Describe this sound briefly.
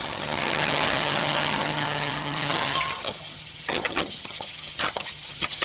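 A car driving up and coming to a stop.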